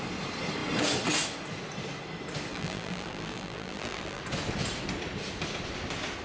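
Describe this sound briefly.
Container freight wagons rolling past on jointed track, their wheels clacking in repeated sets over the rail joints over a steady rolling rumble.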